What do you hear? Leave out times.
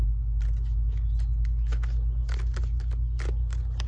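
Wood fire in a fire pit crackling: irregular sharp pops and snaps, some louder than others, over a steady low rumble.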